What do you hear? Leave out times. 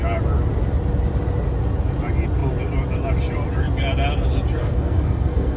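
Steady low road and engine rumble inside a vehicle's cab cruising at highway speed, with scattered faint short sounds above it.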